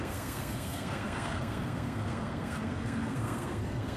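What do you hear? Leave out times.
Freight locomotive horn on a GE C44-9W sounding a chord.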